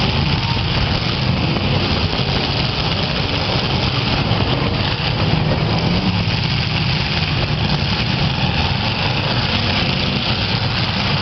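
Engines of several demolition derby cars running and revving together as a dense, steady drone.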